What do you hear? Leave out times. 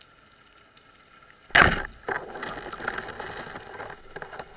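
Underwater sound picked up by a speargun-mounted camera.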